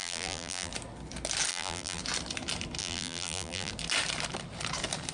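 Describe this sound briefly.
Plastic wrapper of a trading card booster pack crinkling as it is handled and torn open.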